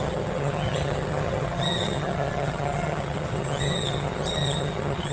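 Birds chirping repeatedly: short high calls that rise and then hold, roughly one a second, over a steady low background hum.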